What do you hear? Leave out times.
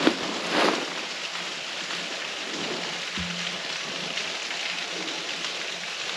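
Steady splashing patter of a small, low-flow waterfall.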